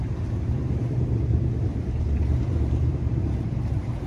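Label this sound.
motor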